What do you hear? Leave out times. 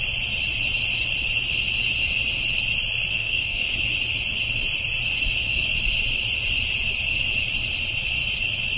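Night insect chorus: crickets trilling in a continuous, steady high drone.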